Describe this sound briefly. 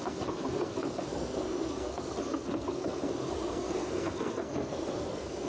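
A 15-inch gauge steam locomotive departing, hissing steam.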